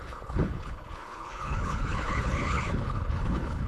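Electric motor and drive gears of a 2020 KTM Freeride E-XC dirt bike whining on a trail ride, the whine wavering up and down in pitch and strongest about two to three seconds in. Underneath are low rumble and a few knocks from the tyres and chassis over the rough track.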